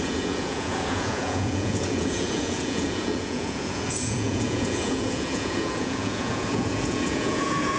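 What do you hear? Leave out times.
ÖBB Railjet passenger coaches rolling slowly past on departure: a steady rumble of wheels on rail, with a high wheel squeal coming and going and a few sharp clacks over rail joints.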